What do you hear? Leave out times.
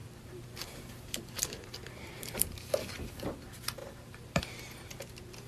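Scattered clicks, taps and knocks of a power strip's plastic housing and circuit board being handled and worked apart by hand.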